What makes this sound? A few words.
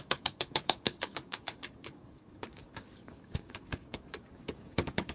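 parrot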